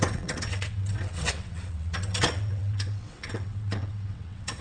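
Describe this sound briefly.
Scattered metallic clicks and clanks of hand tools being worked on subframe bushing hardware, over a steady low hum.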